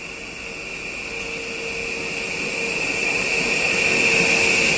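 HŽ series 6112 low-floor electric multiple unit running in alongside the platform. A steady high whine and a lower hum over the rolling rumble grow louder as the train draws close, loudest near the end.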